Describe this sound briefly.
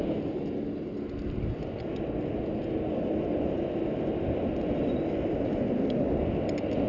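Engine running steadily.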